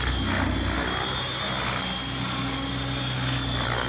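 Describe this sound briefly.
A 700-size radio-controlled helicopter in flight. The rotor noise beats steadily under a high whine, and the rotor sound swells and fades as it manoeuvres.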